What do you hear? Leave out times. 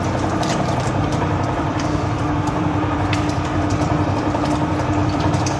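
Electric bowl dough mixer running steadily, its arm kneading Sangak bread dough, with a hum and light irregular clicks.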